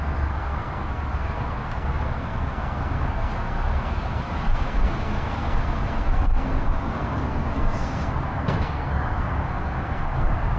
Walt Whitman Avenue, Mount Laurel, NJ, USA - Outside of the Mount Laurel Library
This recording was taken outside at the entrance of the Mount Laurel Library during the middle of the day.